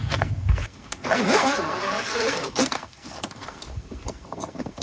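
A zipper pulled open in one long rasp of about a second and a half, faint, followed by a few light clicks and knocks of handling.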